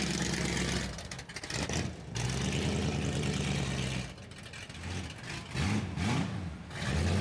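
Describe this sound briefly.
1963 Ford Galaxie 500 race cars with 7.0-litre Ford 427 V8s pulling away at low speed, the engines running with repeated throttle blips and several short rising revs.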